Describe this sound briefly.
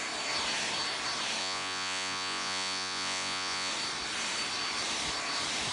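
An electric blower runs steadily, a smooth rushing noise with a constant high whine.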